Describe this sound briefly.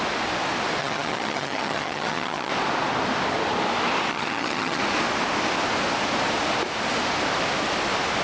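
Potomac River in flood, fast churning high water rushing over Little Falls, making a steady, loud rush of water noise.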